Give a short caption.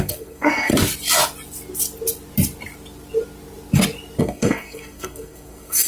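Kitchen knife chopping fresh herb leaves on a plastic cutting board: short, irregular knocks of the blade hitting the board, spaced out with pauses between strokes.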